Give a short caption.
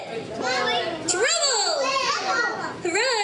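A group of young children calling out together in high voices, several times in a row. They are saying the magic word "bubbles" on cue.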